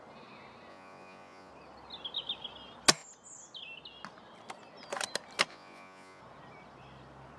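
A single sharp shot from a Novritsch SSG24 spring-powered bolt-action airsoft sniper rifle firing a BB, about two and a half seconds in, followed a couple of seconds later by a short cluster of quieter clicks.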